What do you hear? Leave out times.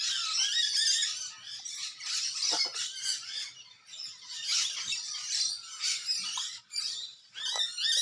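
A dog gnawing and licking a raw meaty bone: irregular wet chewing, slurping and crunching clicks that come and go.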